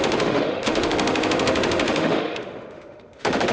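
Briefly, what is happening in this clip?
Sustained automatic gunfire in long, very rapid strings of shots.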